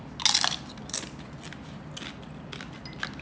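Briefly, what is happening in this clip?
Crispy lechon (roast pig) skin crunching as it is bitten.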